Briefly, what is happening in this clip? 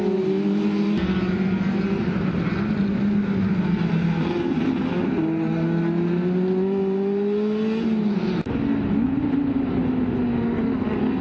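Several racing cars' engines running hard around a circuit, overlapping, their pitch climbing under acceleration and falling away into corners.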